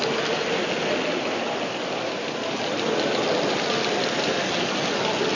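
Model railway goods train running along the layout, a steady rattle of its wagons on the track, over the background chatter of an exhibition hall crowd.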